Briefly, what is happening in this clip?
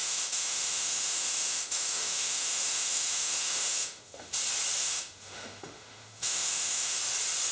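Air-fed gravity-cup spray gun hissing as it sprays primer, in long passes broken by about seven short pauses where the trigger is let off.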